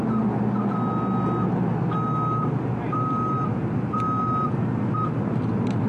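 Tow truck's reversing alarm beeping as it backs up, one steady-pitched beep about every second, stopping a little after five seconds in, over steady traffic and engine noise.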